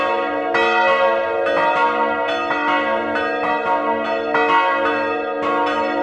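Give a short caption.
Swinging bronze church bells ringing together in a full peal, close up in the bell chamber.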